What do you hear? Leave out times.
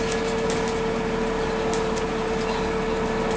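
Scania N230UD double-decker bus heard from inside on the move.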